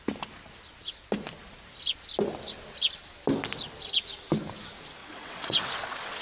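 Sharp knocks at an even pace of about one a second, each ringing briefly, with small birds chirping between them.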